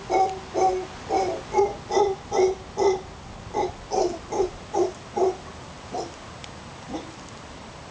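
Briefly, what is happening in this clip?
Mantled howler monkey calling.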